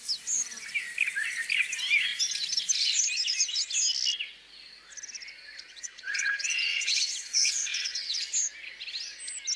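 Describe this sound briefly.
Many birds singing and calling over one another, with insects chirping steadily behind them, as in a nature-sound recording.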